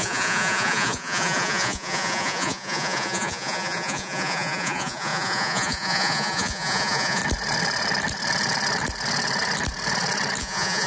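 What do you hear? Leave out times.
Scratch-built Kerzel hit-and-miss model engine, a small single-cylinder, running.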